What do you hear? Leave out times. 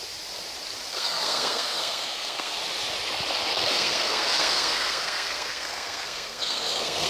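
Small sea waves breaking and washing up a sandy beach: three rushes of surf that each swell and fade away.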